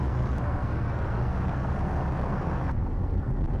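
Auto rickshaw driving along, its engine and road noise heard loud and steady from inside the open passenger cabin.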